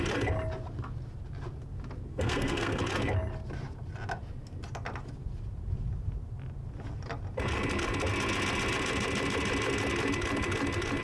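Industrial sewing machine stitching denim: two short runs, near the start and about two seconds in, then a longer steady run from about seven seconds in to the end.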